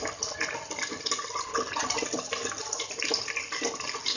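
Onion paste sizzling and crackling in plenty of hot oil as it is stirred with a wooden spoon, frying toward lightly golden.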